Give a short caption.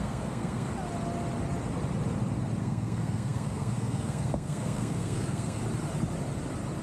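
Steady rushing noise of cars driving through a flooded street, mixed with floodwater running into a storm drain.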